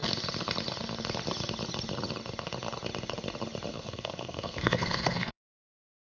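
Dense crackling and rattling noise, full of tiny clicks, that cuts off suddenly about five and a half seconds in.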